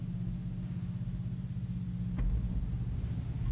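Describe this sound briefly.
Vintage Flohr traction elevator running with a steady low hum. Several sharp clacks cut through it.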